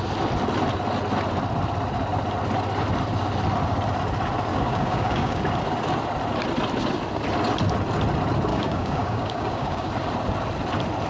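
Motorcycle ridden slowly over a dirt track: steady engine hum with road and wind noise. A short knock about seven and a half seconds in.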